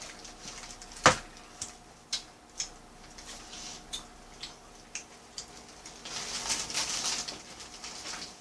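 Handling and eating a hamburger in its paper wrapper: scattered small clicks and taps, one sharp click about a second in, and a papery rustle of the wrapper around six and a half seconds in, over a faint steady hum.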